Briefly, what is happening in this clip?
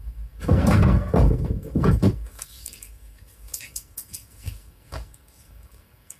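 Handling noises of a belt being changed on a playsuit.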